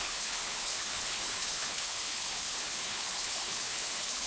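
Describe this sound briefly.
Small waterfall pouring into a river pool: a steady, even rush of falling water.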